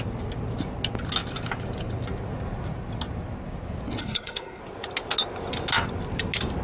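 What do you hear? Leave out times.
A 13 mm ring spanner working on the cylinder head cover bolts.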